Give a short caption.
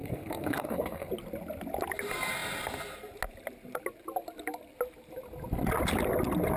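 Scuba diver breathing through a regulator.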